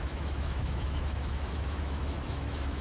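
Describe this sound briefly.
Steady outdoor ambience by a flowing river: a constant low rumble and hiss.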